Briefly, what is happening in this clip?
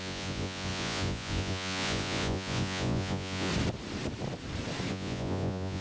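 Gale-force storm wind gusting hard over the microphone, with rough lake waves washing against the shore.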